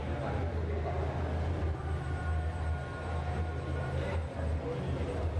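A steady low hum runs under indistinct voices of people close by.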